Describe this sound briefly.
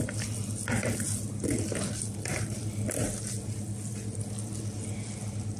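Grated zucchini squeezed by hand in a stainless mesh strainer to press out their water.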